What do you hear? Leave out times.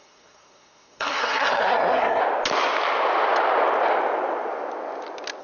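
A single shotgun shot: a .410 shell fired through a Savage Four Tenner adapter from the bottom barrel of a Baikal IZH-27 20-gauge over-under.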